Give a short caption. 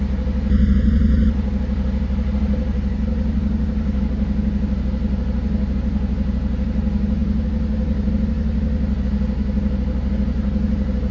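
Yamaha Ténéré 700's parallel-twin engine idling steadily as it warms up from a cold start.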